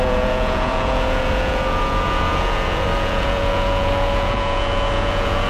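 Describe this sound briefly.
BMW E30 race car engine at full throttle, its pitch climbing slowly as the car accelerates along a straight, heard from inside the stripped cockpit with loud road and wind noise.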